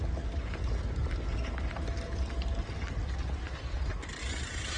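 Wind buffeting the microphone of a camera carried along on a moving bicycle: a steady low rumble with a few faint clicks and rattles over it.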